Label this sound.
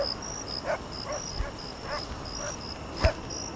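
insects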